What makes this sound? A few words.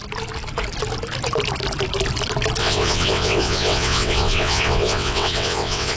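pouring water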